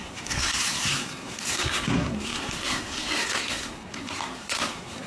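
Plastic bag and foam wrapping crinkling and rustling as it is pulled off a metal part by hand, in irregular bursts, with a sharp knock about one and a half seconds in.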